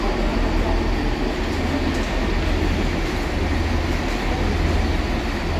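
Diesel multiple unit standing with its engine idling: a steady low drone.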